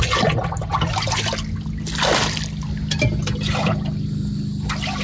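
Water being bailed by hand out of a flooded jet ski's engine compartment with a metal cup: several short splashy scoops and pours, the biggest about two seconds in. A low steady hum runs underneath.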